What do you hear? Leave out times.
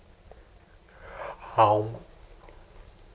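Mostly quiet room tone with a few faint small clicks.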